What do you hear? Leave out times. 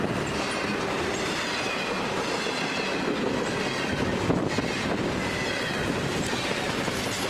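CSX double-stack intermodal freight train's container well cars rolling past at speed: a loud, steady rumble and clatter of steel wheels on the rails, with wavering high squeals from the wheels now and then.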